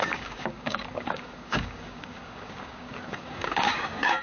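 Rummaging in a nylon rucksack as gear is pulled from its pockets: fabric rustling with short sharp clicks and knocks, a louder cluster of rustling about three and a half seconds in.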